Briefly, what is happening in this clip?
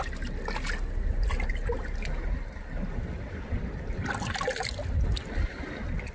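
Water trickling and splashing in about eight irregular short swishes, over a steady low rumble.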